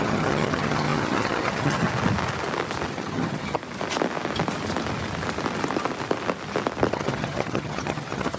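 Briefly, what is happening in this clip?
Heavy rain falling on an open umbrella held just overhead: a dense stream of sharp drop hits on the canopy over a steady hiss of rain on the paving and plants around.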